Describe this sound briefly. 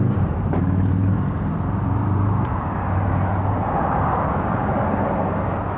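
A steady low mechanical hum, as of a motor or engine running, under a noisy hiss with a few faint clicks.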